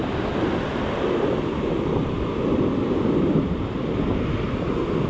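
Ocean surf breaking and washing up a sandy beach, swelling and easing, with wind buffeting the microphone.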